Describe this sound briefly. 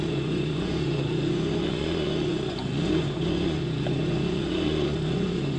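ATV engine running under way, its pitch rising and falling with the throttle.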